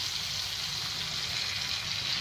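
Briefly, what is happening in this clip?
A wooden spatula scraping and knocking against a non-stick frying pan as chili paste and sliced onions are stirred in hot oil, over a light sizzle.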